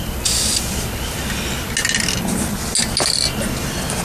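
Krylon aerosol spray paint can: a short hiss of spray about half a second in, then a few sharp metallic clinks from the can near the end.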